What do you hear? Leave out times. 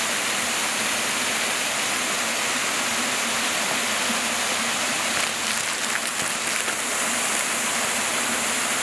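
A waterfall pours into a river with a steady, unbroken rushing of falling water.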